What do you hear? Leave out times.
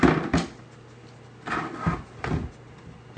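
A dog rummaging with its head inside a bag on a wooden floor.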